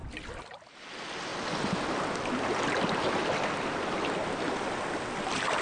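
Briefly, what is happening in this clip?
Wood campfire crackling with many sharp pops.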